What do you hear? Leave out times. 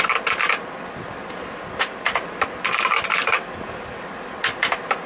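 Typing on a Redragon K555 Indrah mechanical keyboard with off-brand mechanical switches.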